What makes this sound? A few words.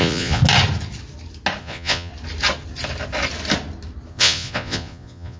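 hand tools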